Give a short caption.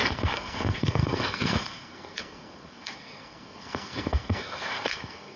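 A campfire crackling with scattered sharp pops, mixed with soft rustling and a few dull thumps.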